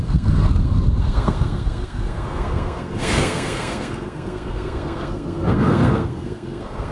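Wind rushing over a helmet-mounted camera on a moving motorcycle, dying down as the bike slows for a red light, with the engine low underneath. About two and a half seconds in comes a brief rush of noise.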